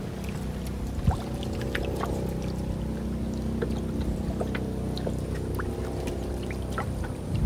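Water trickling and splashing lightly around a small wooden boat as a paddle works the water, with scattered small drips and clicks over a steady low hum.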